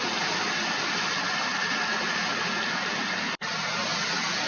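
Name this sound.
ambient noise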